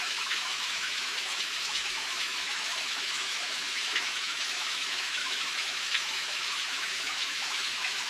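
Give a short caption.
Steady hiss of water, continuous and unchanging, with faint scattered small ticks.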